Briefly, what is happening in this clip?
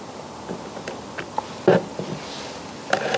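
Saw chain being pulled by hand around the bar of a small cordless chainsaw to spread fresh oil, giving light scattered clicks and ticks.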